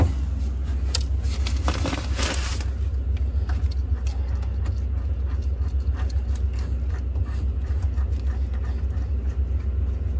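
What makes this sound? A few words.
shed door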